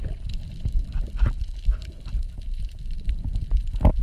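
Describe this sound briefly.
Ocean water heard underwater through an action camera's waterproof housing: a steady, muffled low rumble with scattered sharp clicks and gurgling of bubbles.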